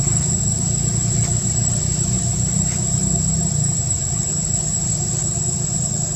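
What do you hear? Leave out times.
Steady high-pitched drone of insects in the forest, with a low, uneven rumble underneath throughout, like a distant engine.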